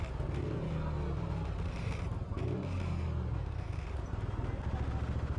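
Motorcycle engine running at low speed as the bike rolls along slowly, a continuous low rumble that gets louder and more evenly pulsing about four and a half seconds in.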